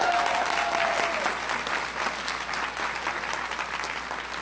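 Crowd applause, dense clapping that is loudest at the start and slowly dies down.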